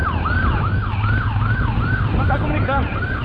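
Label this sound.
police siren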